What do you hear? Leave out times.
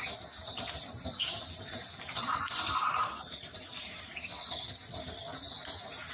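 Birds chirping and calling over a steady high-pitched insect buzz.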